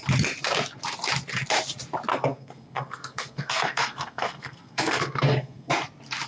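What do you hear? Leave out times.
Cardboard hobby boxes of 2019-20 Upper Deck SPx hockey cards being handled and opened by hand: irregular rustling, scraping and crinkling of card stock and wrapper.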